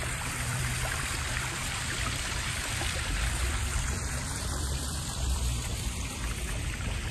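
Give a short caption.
Backyard koi pond's small waterfall and fountain, water splashing and trickling steadily.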